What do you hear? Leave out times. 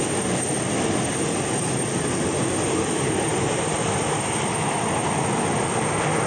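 Embraer 190 airliner's twin GE CF34 turbofan engines running steadily as the jet rolls along the runway after landing.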